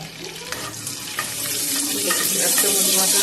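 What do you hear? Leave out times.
Butter melting and sizzling in hot oil in a nonstick pan, foaming and being stirred with a spatula.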